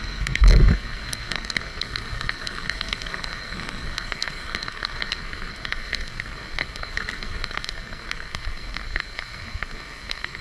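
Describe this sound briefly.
Rain striking the housing of a camera on a moving motorcycle, heard as many sharp ticks over a steady hiss of wind and wet road.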